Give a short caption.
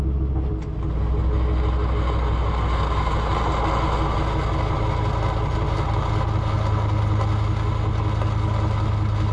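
Tow truck engine running steadily as the truck reverses with its wheel-lift out.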